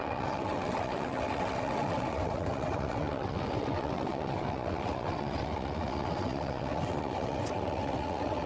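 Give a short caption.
Dual-sport motorcycle engine running steadily under way on a dirt road, heard from the bike's own handlebars.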